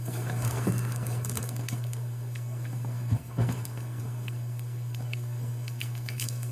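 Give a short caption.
Raking a pin-tumbler lock.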